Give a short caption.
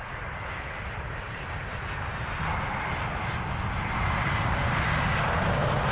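Airbus A380-861's four Engine Alliance GP7200 turbofans on a close landing pass.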